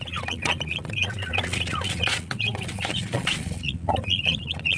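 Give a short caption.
Young upgraded native chicks peeping continuously in rapid high chirps while they feed, with many sharp clicks of beaks pecking at a plastic feeder.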